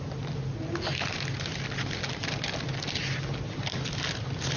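Thin Bible pages being leafed through by hand: a quick run of papery flicks and rustles starting about a second in, loudest near the end, as the reader searches for a passage.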